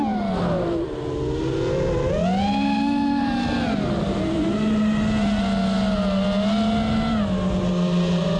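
Shendrones Mixuko FPV quadcopter's brushless motors whining loudly, the pitch sliding down and up with the throttle over a rushing noise, and climbing sharply near the end.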